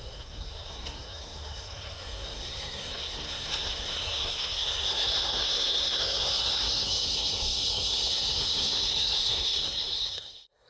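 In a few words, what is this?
steam locomotive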